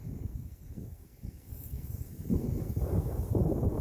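Wind buffeting the microphone: a low, irregular rumble that grows stronger over the last second and a half.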